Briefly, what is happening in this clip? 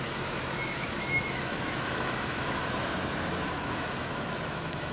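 Diesel engine of a three-axle Mitsubishi Fuso Canter light truck running as the truck drives past, over steady road and traffic noise.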